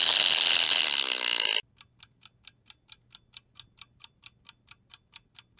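Opossum call played as a quiz sound, a harsh hiss that cuts off suddenly about two seconds in. After it, a countdown timer ticks about four times a second.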